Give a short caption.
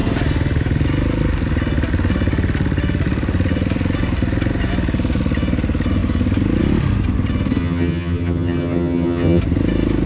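Enduro motorcycle engine running under load while riding off-road.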